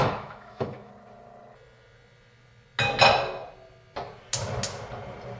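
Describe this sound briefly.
Kitchen handling sounds: about half a dozen knocks and clunks of doors and cookware.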